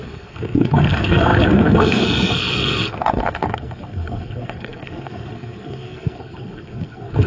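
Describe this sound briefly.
A scuba diver breathing through a regulator, heard underwater.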